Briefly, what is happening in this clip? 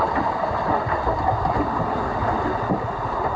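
Water rushing and gurgling along the hulls of a sailing trimaran moving under sail, a steady wash.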